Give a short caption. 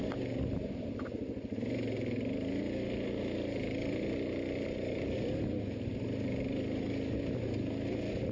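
Enduro dirt bike engine running as it is ridden off-road, its pitch rising and falling with the throttle. A few sharp knocks come through over rough ground.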